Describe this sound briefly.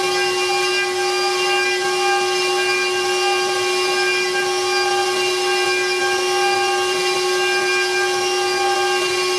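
CNC router spindle running at a steady high-pitched whine while its bit mills a round recess into a wooden cutting board, with a hiss of cutting over the top.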